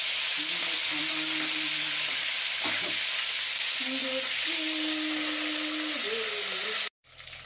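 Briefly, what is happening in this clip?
Dalagang bukid (redbelly yellowtail fusilier) frying in hot oil in a wok.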